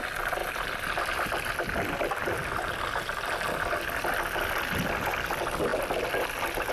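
Water at a rolling boil in a frying pan, bubbling and hissing steadily around spaghetti and sausage pieces. A fork stirs and lifts the spaghetti partway through.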